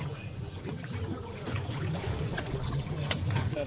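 Low, steady rumble of a boat idling at sea, with wind and water noise and faint distant voices.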